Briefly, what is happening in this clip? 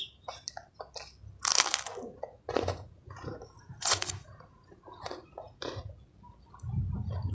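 Close-up eating sounds: a person chewing and crunching a crispy white kerupuk cracker by hand.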